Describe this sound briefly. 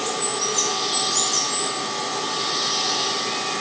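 Tropical rainforest dawn chorus: a steady drone of insects holding constant tones.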